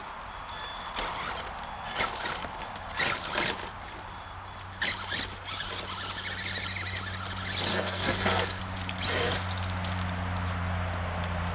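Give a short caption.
Axial SCX-10 electric scale RC crawler driving over grass and up a loose dirt and rock slope.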